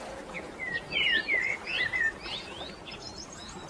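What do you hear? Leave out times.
Small birds chirping in short, scattered calls over a faint steady hiss.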